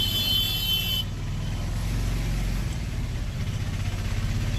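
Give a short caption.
Three-wheeler auto-rickshaw engine running steadily as it is ridden through town traffic, heard from inside the cab.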